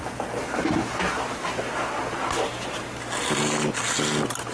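Clicks and knocks of computer parts being handled, with one sharp click about two and a half seconds in. Near the end a short low buzz sounds twice.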